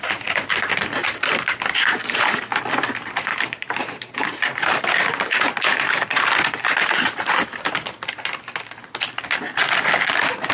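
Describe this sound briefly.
Plastic packaging crinkling and crackling as it is handled and pulled apart to free a figure, a dense, irregular run of small clicks and rustles that comes and goes in waves.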